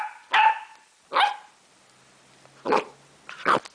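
Small dog barking: five short barks, three close together in the first second and a half, then a pause of over a second and two more near the end.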